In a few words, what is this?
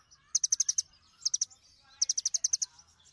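bird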